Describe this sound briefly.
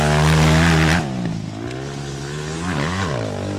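Motocross bike engines revving hard on a dirt track, pitch rising and falling as the riders open and close the throttle through the corners and jumps.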